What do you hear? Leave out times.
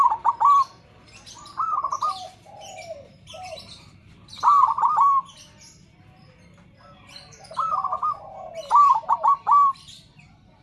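Zebra dove (perkutut) cooing.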